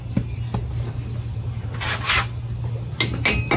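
A brief scrape about two seconds in as the metal dust cap is pushed onto the front wheel hub. Then, near the end, a hammer starts tapping the cap into place: quick, sharp metal taps, about four a second.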